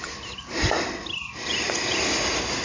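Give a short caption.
Hammer tapping a pin punch against the rusty spool of a John Deere 3038e rock shaft valve.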